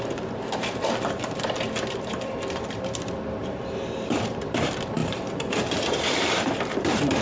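Irregular clicks, crackles and knocks from bark potting mix and a plastic pot as an orchid's root ball is worked out of the pot, with a quick run of sharp knocks near the end.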